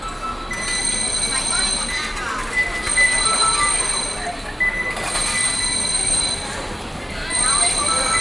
Kaohsiung Main Station, Taiwan - Walking in the station
Walking in the station, Warning sound broadcasting
Kaohsiung City, Taiwan, 16 May 2014, ~12:00